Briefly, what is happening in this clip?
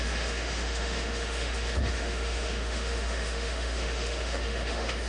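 Large stock pot boiling on a stove: a steady bubbling hiss under a constant low hum, with a few sharp knocks.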